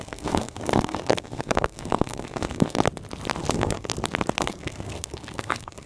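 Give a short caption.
Plastic bubble wrap squeezed and kneaded between the fingertips, making a dense, irregular crinkling and crackling with many sharp clicks.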